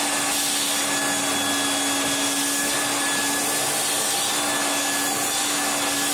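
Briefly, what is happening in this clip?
Wet-extraction upholstery cleaner's vacuum motor running steadily, with a constant whine, as its hand nozzle is drawn over a fabric chair seat to wash it.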